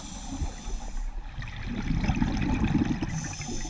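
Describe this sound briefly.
A scuba regulator breathing underwater.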